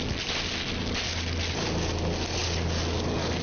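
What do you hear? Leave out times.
Thin plastic bags crinkling and rustling as they are handled and opened, over a steady low hum.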